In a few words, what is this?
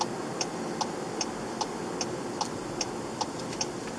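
turn signal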